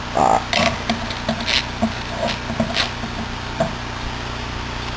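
Plastic caps being closed on small dropper bottles of aquarium test reagent and the bottles handled on a wooden desk: a few light clicks and taps, the clearest about one, two and three seconds in.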